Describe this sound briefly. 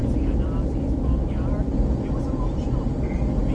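Steady road and engine rumble inside the cabin of a moving car.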